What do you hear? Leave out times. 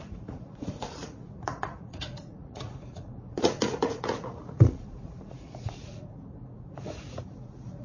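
Plastic measuring scoop clicking and scraping in a plastic bottle of herbal extract granules, with short rustling pours of granules and paper.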